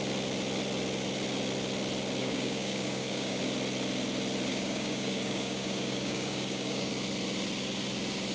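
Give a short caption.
Small single-engine plane's piston engine and propeller droning steadily, heard from inside the cabin.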